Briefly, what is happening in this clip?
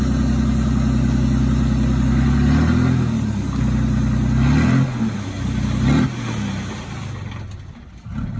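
Heavy earthmoving machine's engine working under load.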